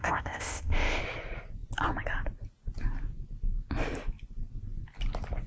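A woman whispering softly in short breathy phrases, with pauses between them.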